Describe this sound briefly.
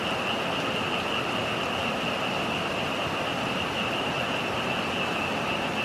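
Heavy typhoon rain rushing steadily, with a dense chorus of frogs calling continuously over it as one high, unbroken trilling band and a lower, weaker one.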